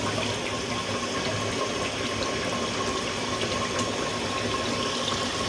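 Beef paya curry simmering in a clay pot: a faint steady hiss with small scattered pops of bubbles.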